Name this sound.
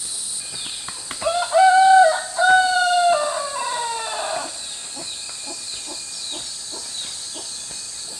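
rooster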